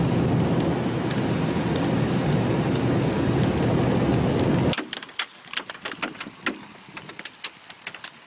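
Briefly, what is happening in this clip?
Thunderstorm sound.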